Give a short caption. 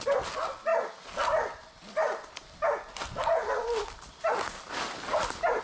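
Bailing pig dogs barking at a pig they have bailed up: one long drawn-out cry first.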